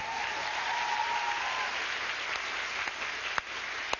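Studio audience applauding, with a single held tone rising slightly over the first two seconds and two sharp clicks near the end.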